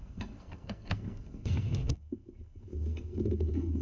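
Handling noise from an airsoft rifle being worked on a wooden tabletop: a few sharp clicks and knocks, a short scrape, then a low rumbling rub from about halfway as the gun is gripped and shifted against the table.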